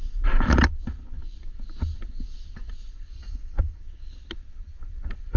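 Handling noise from a handheld camera moving through a boat's cabin: a low, uneven rumble with scattered knocks, like footsteps on a wooden floor, and a louder rustling bump about half a second in.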